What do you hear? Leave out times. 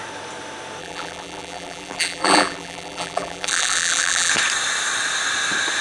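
Light clinks of a spoon and glass bowl against a nonstick pan.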